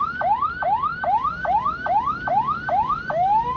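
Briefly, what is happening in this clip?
Ambulance siren heard from inside the ambulance's cab.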